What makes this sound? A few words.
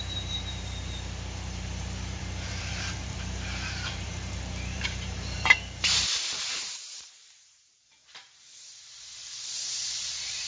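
plasma cutter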